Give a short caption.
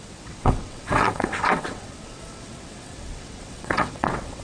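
Scattered sharp clicks and light knocks.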